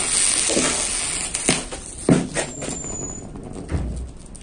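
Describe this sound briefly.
Sodium metal reacting on hot water.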